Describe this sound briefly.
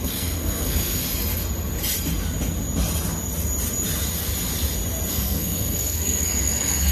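Double-stack container cars of a freight train rolling past close by: a steady, loud rumble of steel wheels on the rails, with scattered clicks. A thin, high wheel squeal runs through the later part.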